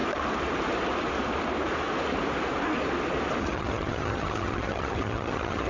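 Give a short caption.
Steady rush of a flowing river.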